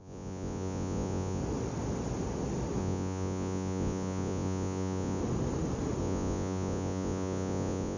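A swollen river in flood rushing through white-water rapids: a loud, steady rush of water that fades in at the start.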